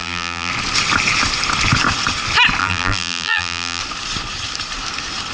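Dog scooter rolling fast over a leaf-covered dirt forest trail: a steady rolling rush with a few knocks and rattles from the bumps, and two short high squeaks about two and three seconds in.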